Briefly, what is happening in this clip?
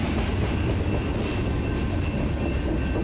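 Freight train of tank cars and boxcars rolling past at close range: a steady heavy rumble of steel wheels on rail.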